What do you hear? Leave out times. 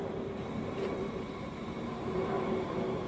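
Electric trains running through a station. First an S-Bahn electric multiple unit pulls away.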